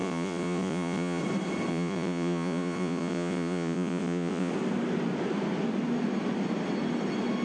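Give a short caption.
Madrid Metro Serie 3000 electric train arriving at an underground platform.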